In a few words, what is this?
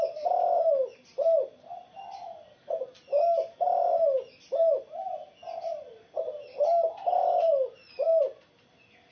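dove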